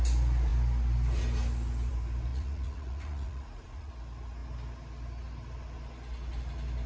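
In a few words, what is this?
elevator motor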